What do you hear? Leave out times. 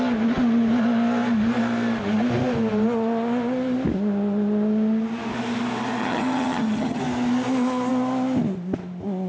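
Skoda Fabia S2000 rally car's naturally aspirated 2.0-litre four-cylinder engine at full throttle near the top of its revs as it passes on a rally stage. Its pitch dips sharply and climbs again at each gear change, over and over.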